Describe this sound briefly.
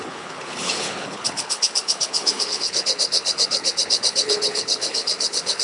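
A grinding wheel working a spinning metal part and throwing sparks.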